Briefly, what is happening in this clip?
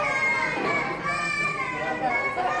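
Young boys talking and exclaiming in high-pitched voices.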